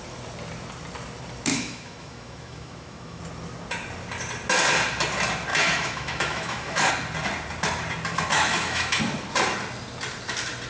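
Handling noises from refuelling a small Honda gasoline engine: a single click about two seconds in, then from about four seconds a run of sharp knocks and clatters from the fuel cap and the gas can.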